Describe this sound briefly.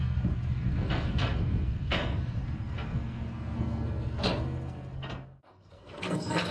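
A truck engine idling steadily, with scattered metal clanks and knocks from work on a steel car-hauler trailer.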